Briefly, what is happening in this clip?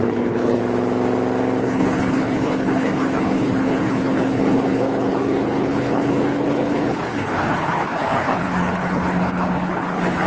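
Superformance Cobra's 7.0-litre V8, heard from the open cockpit, accelerating through the gears.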